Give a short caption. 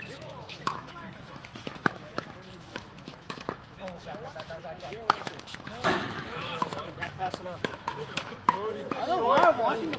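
Pickleball paddles hitting the plastic ball.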